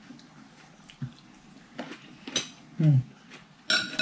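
Cutlery and dishes clinking at a dining table: a few small taps, then a louder, ringing clink of metal or glass on a plate near the end.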